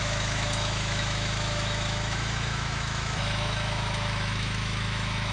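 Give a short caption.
Small tractor engine running steadily while dragging a fan-type potato digger through the soil.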